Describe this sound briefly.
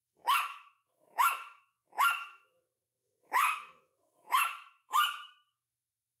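Yorkshire Terrier barking at the window.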